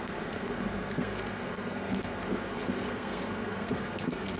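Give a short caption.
Irregular small clicks and scratches of a thin screwdriver tip picking silicone coating off a drill's controller circuit board.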